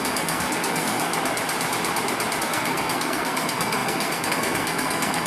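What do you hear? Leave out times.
Steady mechanical whir with a low hum beneath it, as from a motor running without a break.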